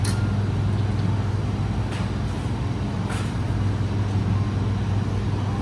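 Steady low hum of a commercial kitchen's ventilation hood fan, with a few light clicks and knocks from work at the counter.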